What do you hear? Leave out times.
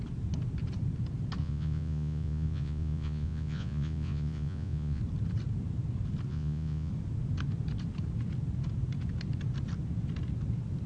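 Computer keyboard typing in irregular runs of keystrokes with short pauses between them, over a steady low hum.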